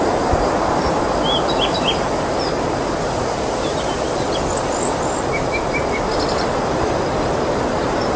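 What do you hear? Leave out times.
Wind blowing across a barley field, swelling and easing in slow gusts. Small birds give short quick chirping phrases now and then.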